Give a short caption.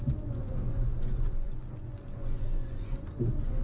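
Ponsse Scorpion King forest harvester running steadily from inside the cab, a low engine drone with a thin steady whine, while the H7 harvester head feeds and cuts stems. Occasional short knocks and clicks come from the head working the wood.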